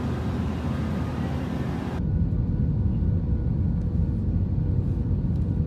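Loud steady rush of noise on an airport apron beside a jet airliner. About two and a half seconds in it cuts suddenly to the steady low rumble of a jet airliner's cabin in flight.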